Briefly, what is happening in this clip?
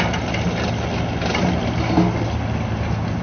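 Takeuchi TB235R mini excavator's diesel engine running steadily as the boom, arm and bucket are worked, with several sharp knocks from the working gear.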